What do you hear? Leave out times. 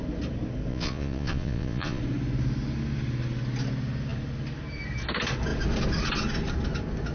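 Tram heard from inside its driver's cab: a steady low rumble with scattered clacks and rattles.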